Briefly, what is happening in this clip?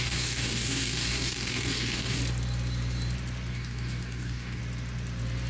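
Sany SY50U mini excavator's diesel engine running steadily under load while its Mongo flail mulcher head works through brush.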